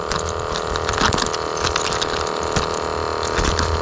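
A steady electric hum with a few light clicks and faint water sounds scattered through it.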